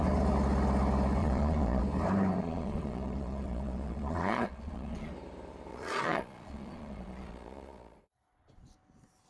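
A 2022 Chevrolet Camaro ZL1's 6.2-litre supercharged V8 starts through its quad-tip exhaust with a loud flare, then settles into a fast, steady idle. It is blipped sharply twice, about four and six seconds in, drops back to a quieter idle, and the sound cuts off abruptly about eight seconds in.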